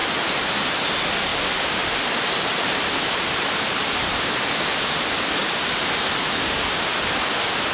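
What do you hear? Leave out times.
Steady, even hiss of outdoor background noise, unchanging and with no distinct events.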